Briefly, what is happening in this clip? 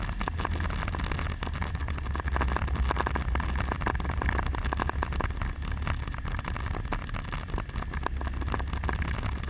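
ATV engine running under way, with wind buffeting the microphone.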